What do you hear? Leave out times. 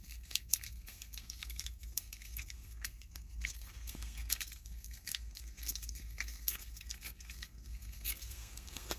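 Irregular crinkling and crackling clicks, many short snaps close together, over a steady low rumble.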